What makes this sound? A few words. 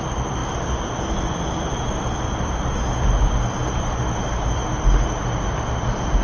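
insects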